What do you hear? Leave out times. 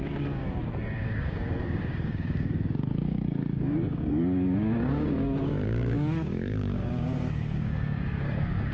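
Two-stroke KTM 150 SX motocross bike running hard, its revs climbing and falling again and again as it accelerates and backs off.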